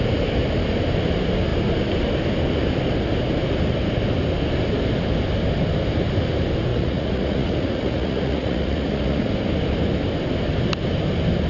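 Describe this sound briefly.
Mountain torrent rushing through a narrow rock gorge: a steady, deep rush of white water.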